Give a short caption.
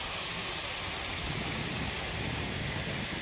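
Steady hiss of a curtain of water falling from a canopy edge and splashing into the river.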